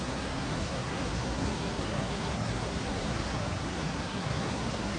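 Steady, unbroken rush of a flood-swollen river: muddy floodwater churning in standing waves through a floodway and around bridge piers, its water level high after heavy rain.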